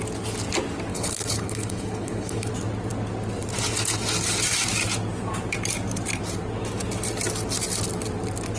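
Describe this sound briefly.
Paper bakery bag rustling and crinkling in short bursts as pastries are picked up with tongs, with a few sharp clicks.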